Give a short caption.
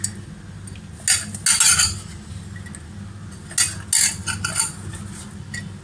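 Intermittent metal clinks and scrapes, in scattered short clusters, of a steel mixer-grinder jar being emptied by hand: the coarsely crushed shallot, garlic, ginger and chilli mix scraped out against the jar's stainless-steel sides and blade.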